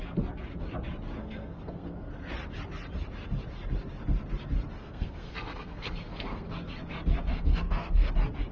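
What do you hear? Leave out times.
A cloth scrubbing a van roof with soapy water.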